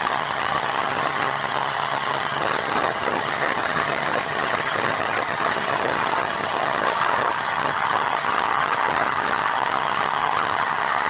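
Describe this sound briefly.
Steady wind rush over the rider's camera microphone on a cruiser motorcycle at road speed, with the motorcycle engine running steadily underneath.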